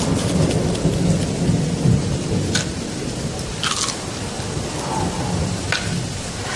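Rain falling with a low rumble of thunder, a few scattered crackling ticks, and one sharp click about six seconds in.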